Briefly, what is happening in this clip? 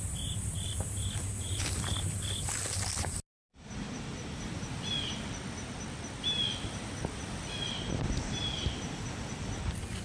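Autumn woodland insect chorus, a steady high hiss.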